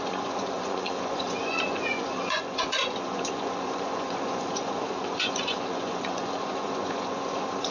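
Battered cubes of steamed potato-and-flour roll sizzling steadily in hot oil in a pan. A utensil knocks against the pan as the pieces are turned, three times around two and a half to three seconds in and again about five and a half seconds in.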